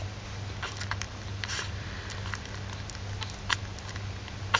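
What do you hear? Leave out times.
Newborn Staffordshire bull terrier puppies suckling from their mother.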